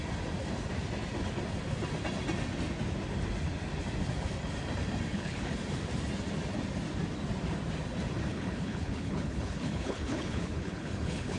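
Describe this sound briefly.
Norfolk Southern freight train's cars rolling past at a grade crossing, wheels giving a steady rumble and clickety-clack over the rail joints.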